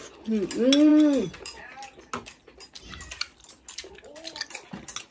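A person's drawn-out, closed-mouth 'mmm' of enjoyment while eating, rising and then falling in pitch about half a second in, with a shorter, fainter one near the end. Light clicks of chopsticks and spoons against bowls are heard throughout.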